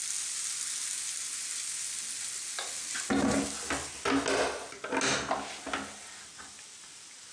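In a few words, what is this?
waffle iron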